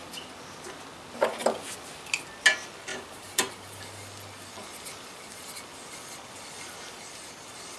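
Adjustable wrench turning a thread tap in a cast-iron small block Chevy exhaust manifold bolt hole, the tap now turning easily: light metallic ticks and rubbing, with a few sharper clicks about one and a half, two and a half and three and a half seconds in.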